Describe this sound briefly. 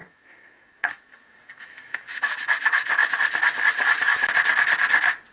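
A rust-stained motorcycle big-end bearing shell being rubbed on 1000-grit wet-and-dry abrasive paper to clean the rust off its edge without removing metal.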